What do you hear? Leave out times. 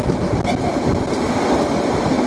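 Bäderbahn Molli narrow-gauge steam train running on its rails: a steady, loud rolling rumble with clickety-clack, and a thin high wheel squeal that comes and goes.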